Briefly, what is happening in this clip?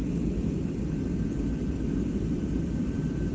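Steady cabin noise of an Airbus A320neo in its climb after takeoff: a loud, even roar of the engines and the airflow past the fuselage, with a faint high whine drifting in and out.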